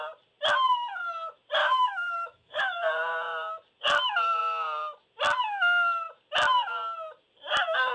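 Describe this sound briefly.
Pembroke Welsh Corgi howling.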